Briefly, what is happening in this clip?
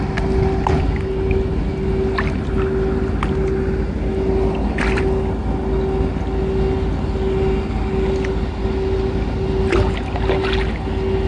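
Sounds of a small boat on open water.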